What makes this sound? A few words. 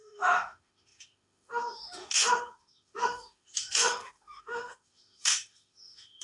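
dog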